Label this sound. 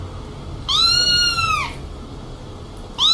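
cat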